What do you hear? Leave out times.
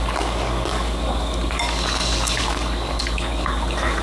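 Two people eating pani puri with chopsticks.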